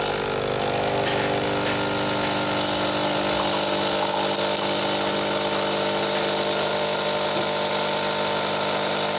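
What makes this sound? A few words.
coffee machine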